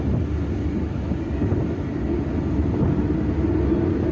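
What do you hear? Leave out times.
Passenger train coach running at speed, heard from an open door: a continuous rumble and rush of wheels on the track and passing air, with a steady low hum.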